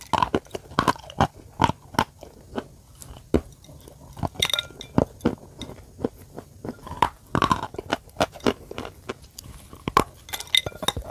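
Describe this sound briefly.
Chalk pieces coated in clay paste being bitten and chewed close to the microphone: a long run of irregular sharp crunches and crackles.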